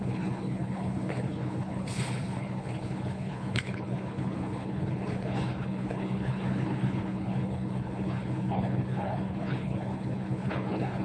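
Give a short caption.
A steady low mechanical hum, like a motor or engine running, with a few short clicks.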